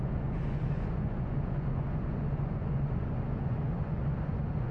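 A DGS dynamic track stabiliser working its way along the rails, its machinery giving off a loud, steady low hum.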